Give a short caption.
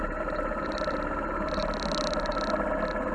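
Small four-stroke single-cylinder engine of a Honda ATC70 three-wheeler running steadily while riding.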